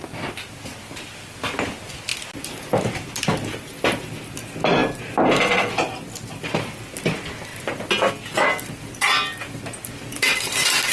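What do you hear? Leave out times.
Hearth cooking sounds.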